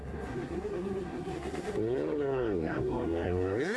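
Motorcycle engine revving in a parade, the revs rising and falling, dipping about three seconds in and then climbing steeply near the end.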